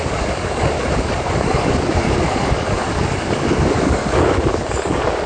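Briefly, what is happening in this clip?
Wind buffeting the microphone: a steady rushing noise with irregular low rumbling gusts.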